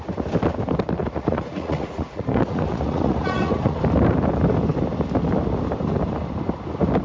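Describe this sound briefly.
Passenger express train running, heard from an open coach doorway: wheels clacking over rail joints.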